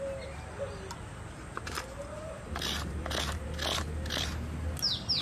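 Fresh coconut flesh being scraped from the halved shell, a handful of short rasping strokes. Birds call in the background, with a quick run of falling chirps near the end.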